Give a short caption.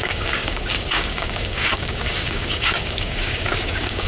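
Irregular light taps and clicks over a low steady rumble.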